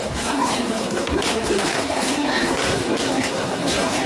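People talking in a room, with a few sharp knocks or clatters through the middle.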